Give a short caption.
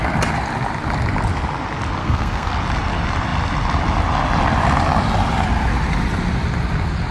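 Outdoor street ambience with wind buffeting the microphone as a low, uneven rumble.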